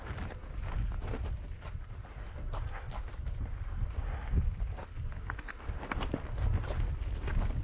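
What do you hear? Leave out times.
Mountain bike riding over a rocky dirt singletrack: a run of irregular clicks, knocks and rattles as the tyres hit loose stones and the bike shakes. Under it, a steady low rumble of wind on the microphone.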